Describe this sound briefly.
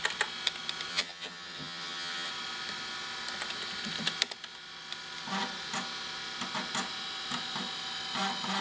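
Vintage 386 PC running, with the steady hum of its fans and the spinning Kalok KL-320 MFM hard drive, broken by several short bursts of clicking and buzzing.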